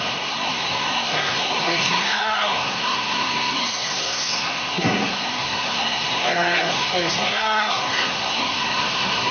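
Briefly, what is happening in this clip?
SawStop table saw running with a steady whine, its blade cutting a shallow groove in a thin wooden side piece that is pushed across it with a push block. The sound surges briefly as the board meets the blade.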